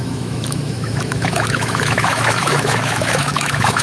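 A plastic toy crab being swished and scrubbed by hand in shallow muddy water, washing off the mud. The splashing starts about a second in and grows into continuous sloshing.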